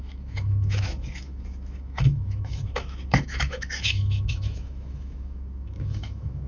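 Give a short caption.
A flower-shaped desk calendar being changed by hand.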